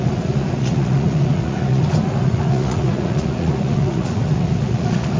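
Steady low machine hum that runs unbroken, with a few faint light clicks and taps over it.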